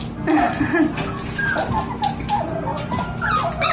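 Nineteen-day-old Shepsky puppies squeaking and whimpering: a string of short, high little cries, the loudest about half a second and a second in.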